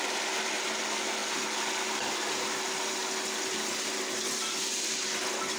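Chopped tomatoes and onions sizzling in hot oil in an aluminium pot while a steel ladle stirs them, with a few light knocks of the ladle against the pot. The sizzle grows brighter about three and a half to four and a half seconds in, as the tomatoes are stirred through.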